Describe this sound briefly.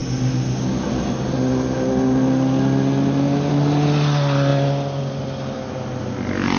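Several motorcycles riding past one after another through a tight bend, engines rising and falling in pitch as they accelerate.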